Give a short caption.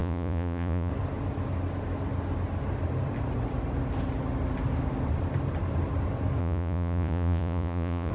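Volvo B7TL double-decker bus running under way, heard from inside the upper deck: a steady low engine drone. A few brief knocks and rattles from the body come through at intervals.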